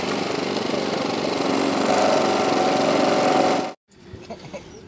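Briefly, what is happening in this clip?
Go-kart engines running steadily, with people's voices mixed in.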